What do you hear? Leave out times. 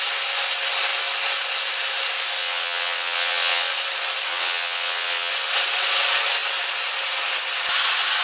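Angle grinder with an abrasive disc grinding a steel axe head: a steady hiss of abrasive on metal over the motor's steady whine.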